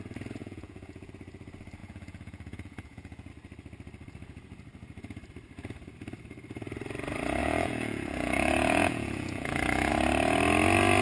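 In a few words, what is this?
dirt bike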